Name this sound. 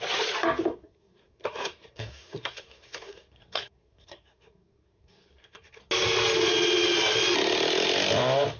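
cordless drill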